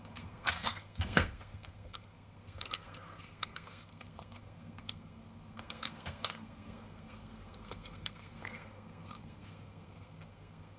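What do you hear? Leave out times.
Scattered small plastic clicks and taps from handling a personal cassette player and opening its battery compartment.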